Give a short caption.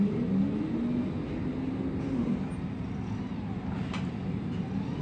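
Cabin sound of a MAN Lion's Classic city bus under way: the MAN E2876 CNG engine and ZF Ecomat 6HP504C six-speed automatic gearbox running, with whining tones that glide up and down in pitch as the bus speeds up, shifts and eases off.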